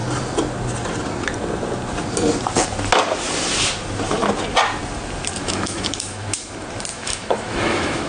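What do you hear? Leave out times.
Irregular metal clicks and clinks from a Harbor Freight TV mount's metal brackets, M4 screws and a hex key being handled and worked as the brackets are screwed onto the back of a flat-screen TV.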